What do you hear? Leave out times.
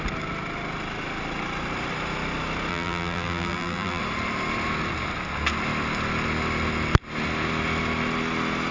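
Go-kart engine running under the onboard camera.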